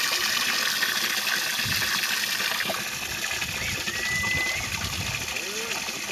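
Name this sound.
background noise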